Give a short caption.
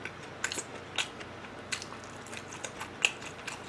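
A person chewing a mouthful of sauced fried chicken close to the microphone.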